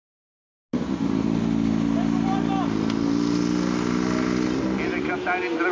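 600cc inline-four racing motorcycles running hard at high revs, cutting in suddenly about half a second in. The engine note drops in pitch about four and a half seconds in as the bikes come off the power.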